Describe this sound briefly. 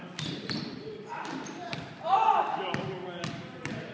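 Basketball bouncing on a hardwood gym floor in a pickup game: irregular dribbles and thuds, with players' voices calling out over them.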